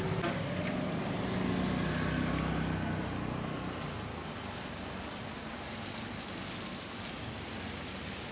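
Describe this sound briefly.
Motor traffic crawling over a potholed road: a jeep's engine running close by.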